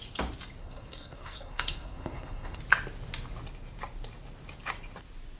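A man chewing a mouthful of food with his mouth partly open: irregular wet smacking and clicking, the sharpest clicks about one and a half and two and a half seconds in, fading out about a second before the end.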